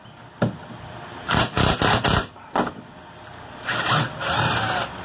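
A cordless drill with a 10 mm socket backs out the bolts of a Honda Talon's factory skid plate. A handful of sharp clicks and knocks come in the first three seconds, then two short runs of the drill near the end.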